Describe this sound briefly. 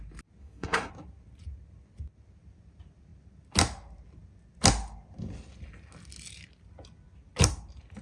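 Slime being squeezed and stretched by hand, giving sticky pops and clicks.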